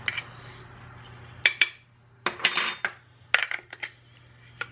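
A measuring cup knocking and scraping against the inside of a clear canister while scooping brown sugar: sharp clicks and short scrapes in small clusters, over a low steady hum.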